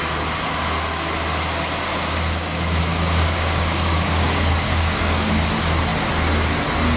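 A Czech Railways Class 843 diesel railcar train passing along a station platform: a steady low diesel engine drone over the rumble of the running train, growing louder as the cars come close.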